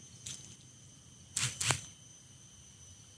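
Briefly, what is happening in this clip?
Steady high-pitched chirring of insects, likely crickets, over a faint low outdoor rumble.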